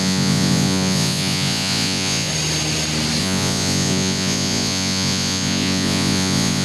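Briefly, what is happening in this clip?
Piper Seminole's twin piston engines and propellers droning steadily in cruise, heard inside the cabin, with a thin high-pitched whine on top.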